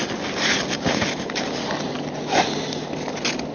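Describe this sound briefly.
Footsteps crunching in snow: a string of irregular crunches and shuffles through the snow and brush.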